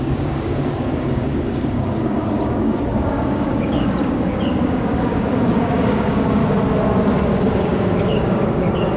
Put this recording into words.
On the coast, The sound of birds, Sound of the waves, High tide time, aircraft, Zoom H2n MS+XY